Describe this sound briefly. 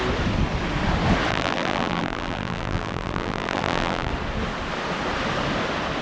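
Small waves breaking and washing up a sandy shore.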